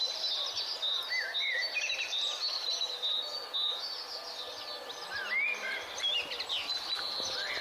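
Many small birds chirping and calling at once: a dense chorus of short chirps and rising whistles, faint against a light background hiss.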